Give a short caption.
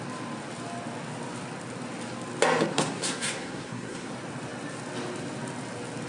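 Food sizzling steadily on a steel flat-top griddle.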